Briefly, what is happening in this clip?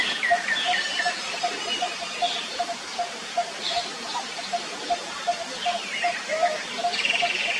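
Outdoor birdsong: several birds chirping.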